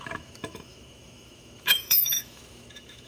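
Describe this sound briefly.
Metal parts knocking and clinking as the steel brake cover and its bolts are handled at the tractor's rear axle housing.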